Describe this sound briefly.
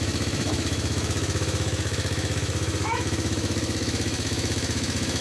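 Small ATV engine idling steadily and evenly, running well.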